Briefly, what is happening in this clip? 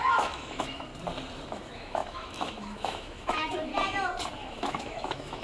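Footsteps of several people walking on a tiled walkway, a run of short clicks, with people talking as they walk.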